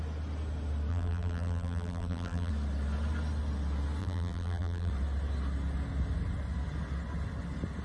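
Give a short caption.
Truck-mounted Tebbe manure spreader at work: a steady, low engine drone under load with the spreader mechanism running.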